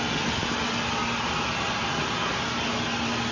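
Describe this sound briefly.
Laundry being loaded into a top-loading washing machine: a few soft knocks and rustles as dark clothes are pulled from a plastic basket and dropped into the drum.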